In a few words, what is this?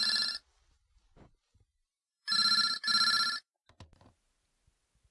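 telephone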